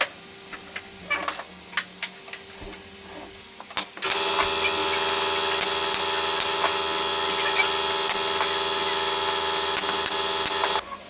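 Light taps and clicks of wooden pieces being handled. Then a battery-powered nailer's motor whirs steadily for about six seconds while it fires nails into the wooden box, each one a sharp crack, about nine in all. The motor stops abruptly shortly before the end.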